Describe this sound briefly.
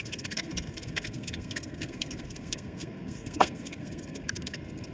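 Grass being cut by hand with a sickle: a faint, quick run of snipping and rustling strokes.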